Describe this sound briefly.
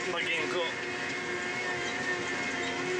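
A McCormick XTX tractor's diesel engine running steadily at about 1800 rpm, heard from inside the cab as the tractor drives across a wet, muddy field.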